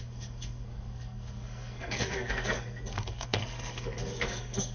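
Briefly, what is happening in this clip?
Rubbing and scratching of the laptop's CPU cooler being wiped clean of old thermal paste.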